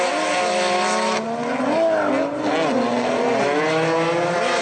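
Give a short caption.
Drift cars' engines at high revs, their pitch swinging up and down with the throttle and holding steady at times, with tyre squeal.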